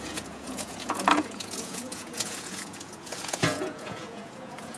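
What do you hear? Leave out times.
Foil-wrapped balls being handled and set into a chest freezer's wire basket: light crinkles, clicks and knocks.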